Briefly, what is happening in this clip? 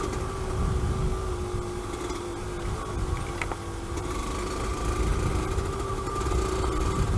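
Yamaha DT125LC YPVS single-cylinder two-stroke engine running at a fairly steady engine speed under way, its pitch wavering slightly with the throttle, over a low rumble.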